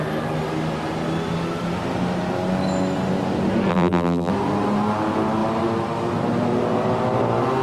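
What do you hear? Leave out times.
Street traffic on wet asphalt: motorbikes and cars pull away from a junction, their engines rising in pitch in three waves.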